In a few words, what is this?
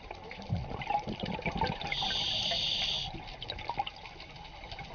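scuba bubbles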